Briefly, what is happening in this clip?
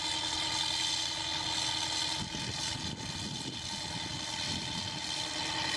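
Kirovets K-701M tractor's turbocharged V8 diesel running steadily under load while pulling a disc harrow, with a high whine over the engine note.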